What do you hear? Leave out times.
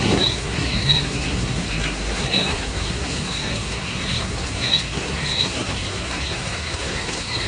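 Many quail chicks peeping: a continuous chorus of short, high chirps, with a low steady hum underneath.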